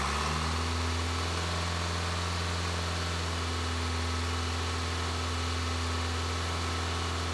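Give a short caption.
2010 Subaru Forester's flat-four boxer turbodiesel idling.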